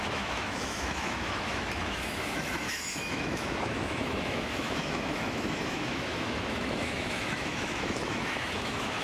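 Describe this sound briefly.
CSX intermodal train's flatcars, loaded with highway trailers, rolling past at speed: a steady, loud rumble and clatter of wheels on rail, with a faint high wheel squeal at times.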